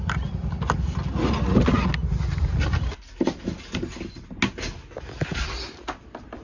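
A petrol pressure washer's small single-cylinder engine running with a steady low pulse, cutting off suddenly about three seconds in. After it come a few light clicks and knocks as a plug is pushed into a power socket.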